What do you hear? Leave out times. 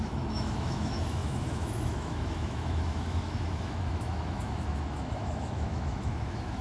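Boeing 737 MAX 8's twin CFM LEAP-1B turbofan engines heard as a steady, deep rumble as the airliner flies low on final approach and moves away to land.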